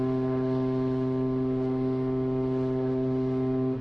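Ferry's ship horn sounding one long, steady blast of about four seconds that cuts off sharply. It is a greeting signal between two passing ferries.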